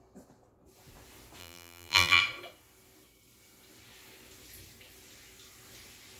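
Water running from a kitchen tap into the sink, with a loud ringing clatter of dishes about two seconds in.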